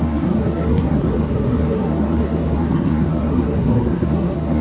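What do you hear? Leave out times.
Steady low cabin rumble of a Boeing 737-900ER in flight: the drone of its CFM56-7B engines mixed with airflow noise, heard from a seat beside the wing.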